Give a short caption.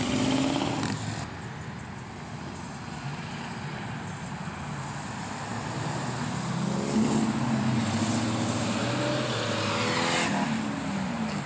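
A string of cars driving past on a road, their engines pulling away one after another with rising and falling engine notes.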